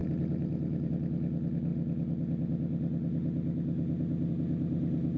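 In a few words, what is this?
car exhaust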